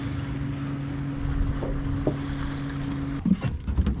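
A boat motor running with a steady hum that breaks off abruptly about three and a half seconds in, followed by a few short knocks and clatters.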